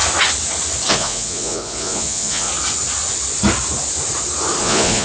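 Steady hiss with a few sharp crunches and clicks of footsteps on loose brick and tile rubble, and a brief voice-like sound near the end.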